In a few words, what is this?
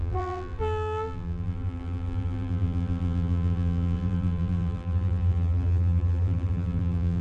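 diesel locomotive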